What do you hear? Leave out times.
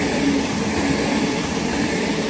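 A Sydney Trains Waratah electric train running past the platform.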